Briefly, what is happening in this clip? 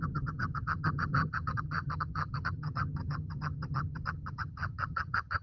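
Chukar partridge calling.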